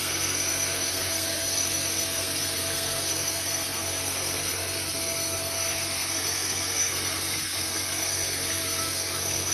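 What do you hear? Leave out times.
Steady hiss and machine drone of compressed-air spray guns applying water-based chrome (hydrochrome) solution by spraying.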